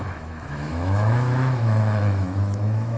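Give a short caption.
Rally car engine revving hard through its gears.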